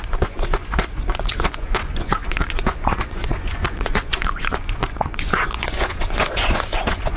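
Close-miked crunching and chewing of a frozen chocolate-coated dessert: many sharp crackles a second as the hard shell breaks in the mouth, over a steady low hum.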